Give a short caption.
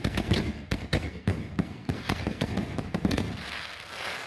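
Consumer aerial fireworks bursting overhead.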